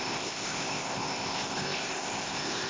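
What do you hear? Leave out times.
Steady jet turbine noise from the parked Air Force One, a Boeing 747-based VC-25A: a constant rush with a high, thin whistle and a lower hum held over it.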